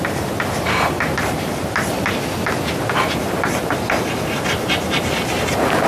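Chalk writing on a chalkboard: faint, quick taps and scratches of the chalk as letters are written, coming irregularly a few times a second.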